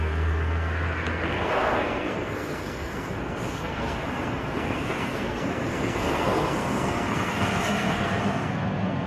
Zürich, Rote Fabrik, Schweiz - Hauptsrasse
Auto, Zug, Stimmen.